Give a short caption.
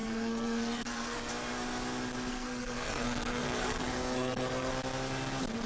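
Ford Fiesta R2 rally car's 1.6-litre four-cylinder engine, heard from inside the cabin, driven hard high in its rev range.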